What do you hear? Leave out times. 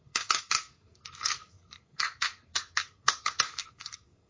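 Small plastic toys being handled over a plastic tray: irregular clicking and clattering of plastic on plastic.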